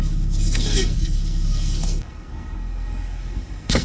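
A car's engine running, heard from inside the cabin as a steady low hum. About halfway through it drops suddenly to a quieter hum, and a short knock sounds near the end.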